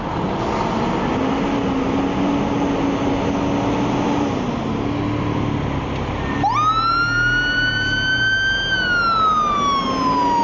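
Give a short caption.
An emergency vehicle's siren wailing, each cycle rising quickly and falling slowly, several times over.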